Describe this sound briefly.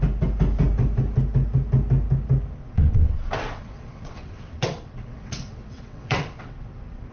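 A fist tapping a marble shower curb down into its bed of thinset.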